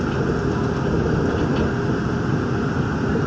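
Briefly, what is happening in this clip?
Daegu Metro Line 3 straddle-beam monorail car running steadily along its elevated guideway, heard from inside the car: an even rumble of rubber tyres on the concrete beam with a faint steady whine.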